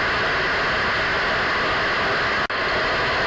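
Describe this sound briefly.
Radio static: a steady, band-limited hiss like a receiver tuned between stations.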